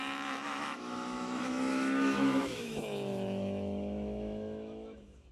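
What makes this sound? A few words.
race car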